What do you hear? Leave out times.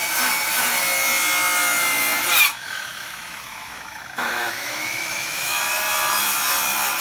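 Corded circular saw cutting through a wooden framing board in two passes, its motor whining over the cutting noise.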